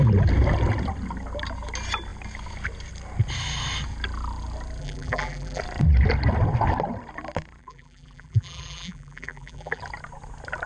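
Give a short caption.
Diver breathing through an underwater regulator, close to the microphone: a short hissing inhalation.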